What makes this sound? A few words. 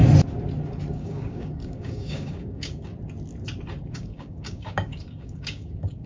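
chewing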